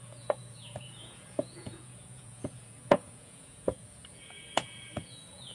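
Wooden rolling pin knocking against a round wooden board as dough is rolled out: about nine sharp clacks at uneven intervals, the loudest about halfway through.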